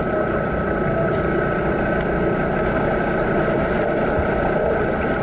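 Muffled underwater pool noise picked up by a submerged camera: a steady churning rumble of water stirred by swimmers finning above, with a faint steady hum.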